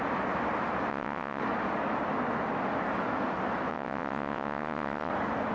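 Steady vehicle and road noise: an even, unbroken rush.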